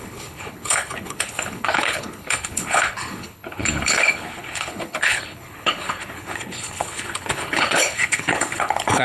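Steel socket extension bar and wrench clinking and knocking against the engine as bolts are worked, a string of sharp, irregular metal clinks about a second apart.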